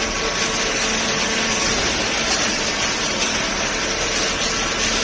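Hydraulic baler machinery running with a steady hum and a faint even tone underneath.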